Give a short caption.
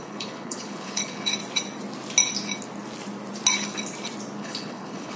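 Hand mixing and mashing boiled fish with salt and turmeric in a metal bowl.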